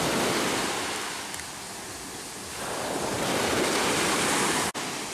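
Sea surf on a sandy beach: small waves breaking and washing up the shore. The surf eases off about halfway through, swells again, and cuts out briefly near the end.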